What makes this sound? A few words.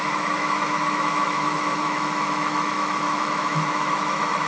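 hand mixer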